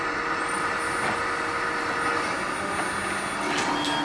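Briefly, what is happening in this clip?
Hydraulic system of a radio-controlled model excavator with a scrap grapple running: a steady high whine with scattered clicks.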